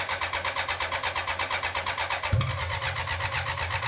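BMW K100 1000cc inline-four motorcycle engine cranking on its starter in an even, fast chug, sputtering as it tries to fire, with one louder cough about two and a half seconds in. It has no fuel system yet and runs only on a spray of flammable fluid, so it sputters without catching; the sputter shows the ignition wiring is right.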